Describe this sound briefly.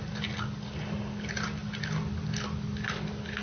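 Maltese dog chewing a crunchy peanut butter cookie: a faint, irregular run of small crisp crunches and mouth clicks.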